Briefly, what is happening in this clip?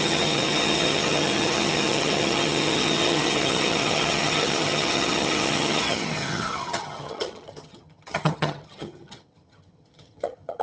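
Electric blender running steadily, mixing ice cream and milk into a milkshake.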